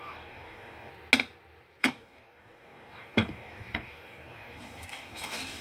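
Four sharp knocks from kitchen work, the first three the loudest, followed a second later by a brief rustling hiss.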